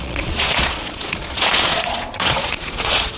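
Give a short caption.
Sarees being handled by hand, the cloth rustling in several short bursts.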